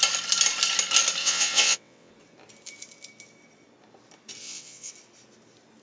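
A spoon stirring ice cubes in a glass pitcher of cocktail, a fast run of clinking and rattling that stops abruptly about one and a half seconds in. After that only quiet handling noise, with a short gritty scrape about four and a half seconds in.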